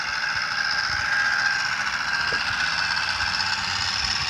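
Small 12-volt motor fitted to a bicycle, running with a steady whine as it drives the bike along.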